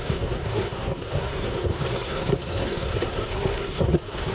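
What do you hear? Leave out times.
Boat's engine running steadily with an even hum.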